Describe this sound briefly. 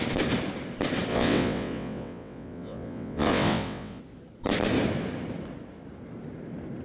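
Fireworks going off.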